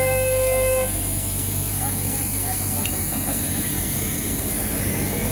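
A horn sounding one long steady note that cuts off about a second in, over the steady low hum of a street sweeper's engine running.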